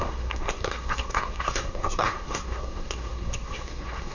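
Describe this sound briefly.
Close-miked chewing and biting of spicy steamed scallop meat: wet mouth sounds with many small, sharp clicks.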